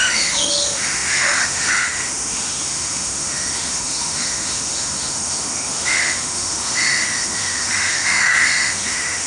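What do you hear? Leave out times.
Wild birds calling: short calls in scattered bouts of one to three.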